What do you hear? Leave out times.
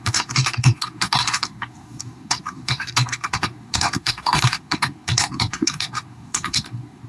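Typing on a computer keyboard.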